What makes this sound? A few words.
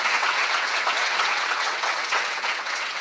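applause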